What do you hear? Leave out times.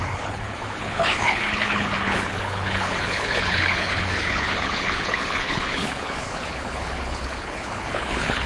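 Steady trickle of running water from a koi pond's stream and waterfall, with a few faint knocks as a wooden post is handled.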